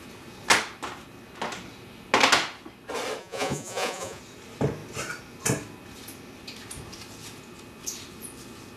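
Plastic food-storage containers being set down and handled on a countertop and kitchen scale: several sharp knocks and a brief clatter over the first six seconds, then only faint handling noise.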